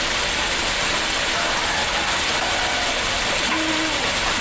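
Sweet-spicy sauce with white broccoli and tofu simmering and sizzling in a wok, a steady hiss with a few faint ticks. A short faint voice sound comes near the end.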